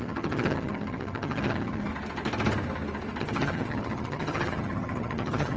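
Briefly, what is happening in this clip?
Ford 3600 tractor's freshly overhauled three-cylinder diesel engine idling steadily.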